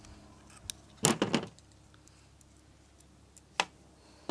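Metal clicks and clatter of pliers working the screw-on terminal nut off a spark plug, with plugs being set down on a table: a quick burst of clicks a little over a second in, then single clicks near the end, over a steady low hum.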